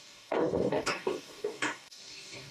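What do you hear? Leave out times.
Knife scraping diced onion off a wooden cutting board into a stainless steel frying pan of melted butter.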